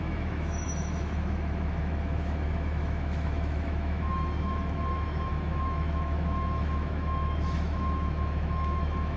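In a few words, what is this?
machine hum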